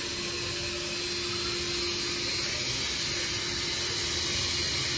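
Aerosol can of refrigerant spray hissing steadily as it is sprayed onto a refrigerator thermostat's capillary tail, chilling it so that the thermostat will cut out.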